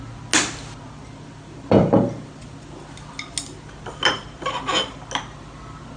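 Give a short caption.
Tableware handled on a table.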